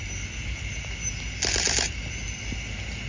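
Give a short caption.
Steady high-pitched chorus of night insects.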